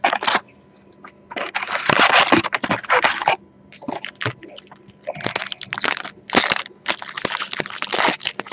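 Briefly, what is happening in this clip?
Packaging of a box of hockey trading cards being ripped open and handled.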